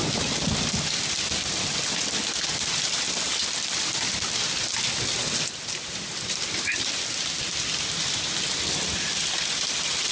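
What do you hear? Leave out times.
Heavy rain and pea-size hail falling on a wooden deck, with many sharp ticks of hailstones striking.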